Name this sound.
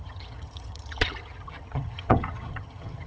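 canoe paddle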